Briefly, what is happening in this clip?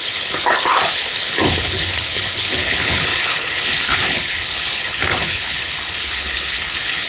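Dried anchovies frying in hot oil in a clay pot: a steady sizzle, with a handful of sharp clinks as a steel slotted spoon stirs them against the pot.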